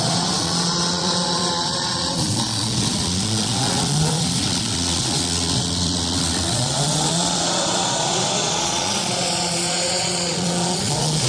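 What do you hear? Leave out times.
Several demolition derby cars' engines revving hard, their pitch rising and falling over and over as the cars accelerate, brake and reverse, with more engines running underneath.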